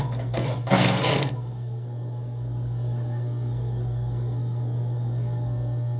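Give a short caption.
Industrial lockstitch sewing machine stitching a zipper into a trouser fly. Its motor hums steadily throughout, with a few short clicks early on.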